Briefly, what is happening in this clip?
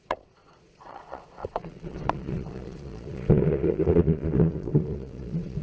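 Thunder from a lightning strike about 900 m away.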